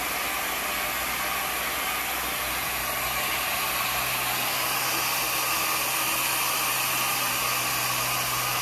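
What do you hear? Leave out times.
Carpet extraction machine running steadily, a low hum under a hiss.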